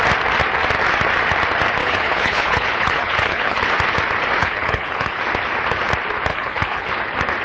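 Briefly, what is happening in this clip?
Large audience applauding, a steady dense clatter of many hands clapping.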